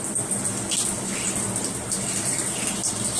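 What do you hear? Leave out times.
Thin stream of running tap water splashing onto a wet tiled floor and a turtle's shell, with scattered small splashes.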